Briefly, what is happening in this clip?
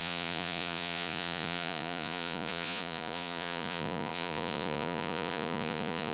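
8 mm horizontal pellet mill running under load, pressing animal-feed mash into pellets: a loud, steady machine hum with an even, dense rushing noise over it.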